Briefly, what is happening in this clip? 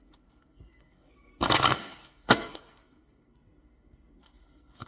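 A deck of oracle cards shuffled by hand.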